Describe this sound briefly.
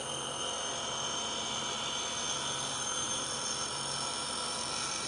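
Tool-and-cutter grinder's wheel spinning steadily while an end mill is ground against it.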